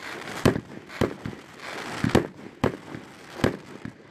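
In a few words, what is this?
fireworks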